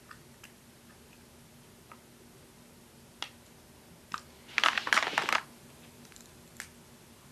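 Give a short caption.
Plastic eyeshadow compacts being handled and set down: scattered light clicks.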